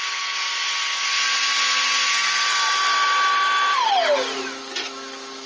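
Table saw and its dust extractor running faintly after a rip cut, then switched off and winding down. A lower hum drops away about halfway through, then the main whine falls in pitch and dies out about three and a half seconds in, leaving near silence.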